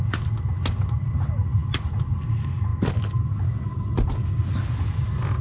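Steady low rumble with about five sharp clicks or knocks scattered through it, the loudest about four seconds in.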